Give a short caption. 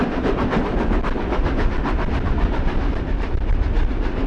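Continuous loud running noise of a passenger carriage hauled by two steam locomotives, NSWGR 3016 and 3642: wheels clattering on the rails mixed with the engines working hard up the steep grade.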